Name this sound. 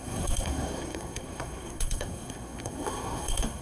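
ratchet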